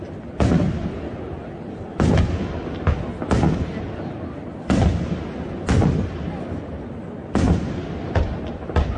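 Aerial firework shells bursting overhead: a string of sharp booms at uneven spacing, roughly one a second, each trailing off in a low rolling rumble.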